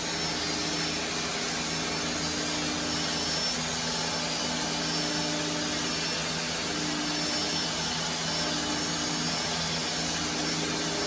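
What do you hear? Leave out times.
Holztek R1325-R4 four-spindle CNC nesting router cutting a laminated panel with one spindle lowered: a steady hum from the spindle under the rush of its dust extraction. A tone in the hum wavers in level as the cutter moves through the board.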